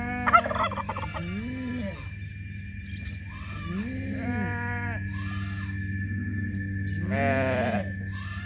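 Farmyard animals calling: goats bleating several times, mixed with short, repeated low calls from poultry, over a steady high-pitched tone.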